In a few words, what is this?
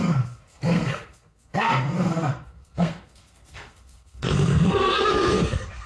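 dog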